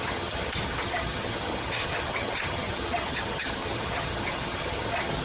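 Light, irregular clicks and ticks of a small RC universal-joint drive shaft knocking against the wheel bearing and axle housing as it is slid into the long side of a GCM ST2 scale axle.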